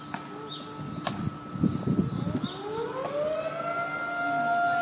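A siren winding up about two and a half seconds in, rising in pitch and then holding a steady tone.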